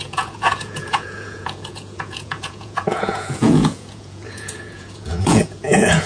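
A small metal tool scraping and clicking against leaked, corroded batteries and powdery crust in a camera's plastic battery compartment, in quick irregular ticks. Near the end comes a single loud knock as the camera is handled over the counter.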